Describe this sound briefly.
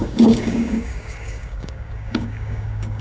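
Scattered knocks and clicks of handling and footsteps as the motor's 220-volt plug is pushed into its outlet.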